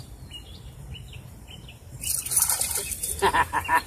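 Small dog splashing in shallow pond water as it lunges at a fishing lure, starting about halfway through, with a man laughing over it. Faint bird chirps before.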